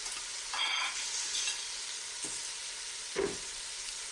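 Onion and spice masala frying in a stainless steel pot, a steady low sizzle. Two short, louder clatters break it, one about a second in and one a little after three seconds.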